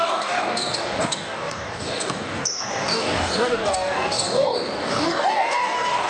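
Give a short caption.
Game sound in a school gym during a basketball game: a ball bouncing on the hardwood court, sneakers squeaking in short high chirps, and voices from players and crowd throughout.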